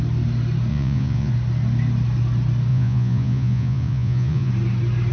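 Steady low hum of a running aquarium pump, an even drone with no change.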